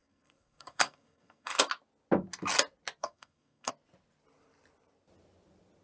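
Bolt of a Kimber Model 84M .308 bolt-action rifle being worked: a quick run of sharp metallic clicks and clacks as the bolt is lifted, drawn back and run forward to chamber the next round.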